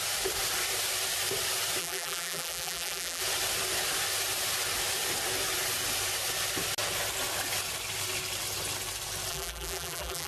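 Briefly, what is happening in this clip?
Potatoes and onion masala frying in a pot, a loud steady sizzle with a low hum underneath, and a few faint spatula knocks.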